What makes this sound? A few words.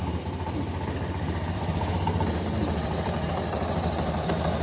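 scooter engine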